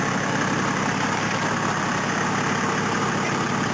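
Toyota Land Cruiser 80's engine running steadily without revving, the 4x4 sitting almost still in a steep, muddy rut.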